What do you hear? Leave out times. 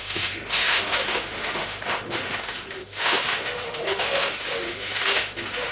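Baking paper rustling and crinkling in repeated short bursts as a ready-rolled pastry sheet is peeled off its paper backing and laid over a pie.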